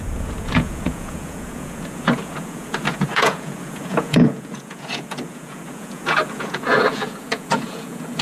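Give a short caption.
Irregular clicks, knocks and scrapes of cables being handled and plugged into the rear ports of a desktop computer.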